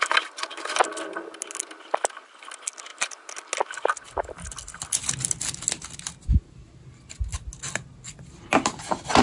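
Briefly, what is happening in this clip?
Small irregular clicks and scrapes of a toothpick and steel tweezers working inside a fountain-pen barrel and tapping on a plastic tray, as crumbled pieces of the hardened old ink sac are picked out. The clicks come sporadically.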